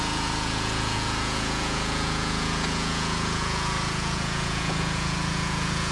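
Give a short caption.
An engine running steadily at a constant speed.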